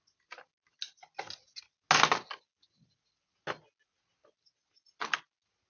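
Scattered short knocks and clicks, about seven, irregularly spaced, the loudest about two seconds in: a circuit board with its aluminium heat sink being handled, with a screwdriver at the bridge rectifier's mounting screw.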